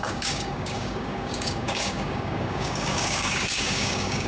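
Small toy car rolling down a sandpaper-covered cardboard ramp onto a table: a few light clicks, then a gritty rustle about three seconds in and a sharper click just before the end.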